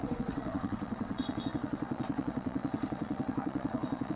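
Motorcycle engine idling with an even, rapid beat of about ten pulses a second.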